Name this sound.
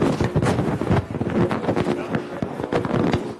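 microphone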